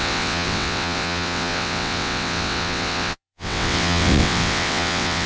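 Steady rush of falling water from the tall, multi-tiered Chagama Falls, running at fairly high flow. The sound cuts out completely for a moment about halfway through, then resumes.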